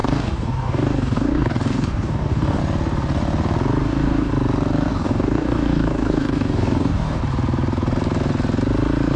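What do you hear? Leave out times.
Motorcycle engine running under way.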